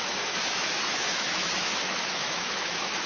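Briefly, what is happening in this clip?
Small waterfall pouring over rock ledges and splashing into a pond.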